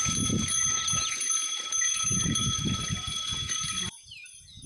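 Bullock bells jingling steadily over low irregular thuds, cutting off abruptly about three and a half seconds in.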